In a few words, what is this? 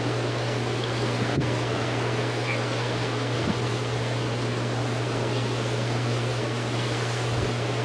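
room tone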